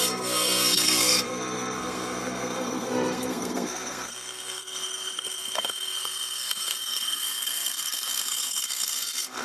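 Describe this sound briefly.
Nova Galaxi DVR wood lathe running with a steady motor whine while a bowl gouge cuts the inside of a spinning cedar-and-epoxy-resin bowl, a rough scraping hiss of shavings coming and going with each pass.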